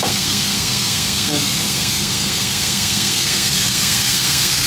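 Battered chicken pieces deep-frying in a pan of hot oil, a steady sizzle that grows louder toward the end. A light click sounds just after the start.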